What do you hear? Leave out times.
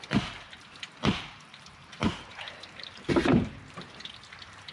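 Wooden stakes being driven into wet ground.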